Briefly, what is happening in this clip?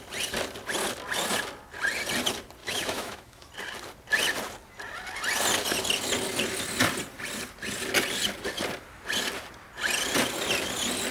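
Electric motor and geared drivetrain of a 1:10 scale Carisma SCA-1E RC trail truck whining as it drives over snow.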